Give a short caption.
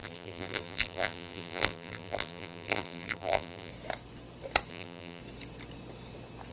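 Close-miked mouth sounds of a person chewing mideodeok (stalked sea squirt).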